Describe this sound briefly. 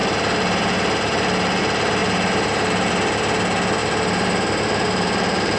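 V63 electric locomotive standing powered up, its transformer switched on and its auxiliary machinery, including the air compressor, running in a loud, steady mechanical hum.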